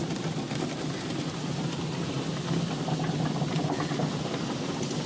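Automatic car wash heard from inside the car: water spray and wash cloths sweeping over the windshield and body make a steady rushing patter.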